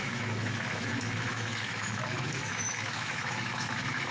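Hot oil steadily sizzling and crackling around keema-stuffed green bell peppers shallow-frying in a pan.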